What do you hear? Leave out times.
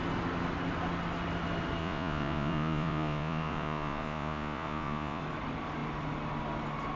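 Tsukuba Express TX1000 series electric train running, heard from inside the car: wheel-and-rail rumble with the whine of its traction motors and Toshiba IGBT VVVF inverter. The tones slowly fall in pitch and the sound eases a little as the train slows.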